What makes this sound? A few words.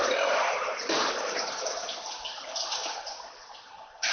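frying oil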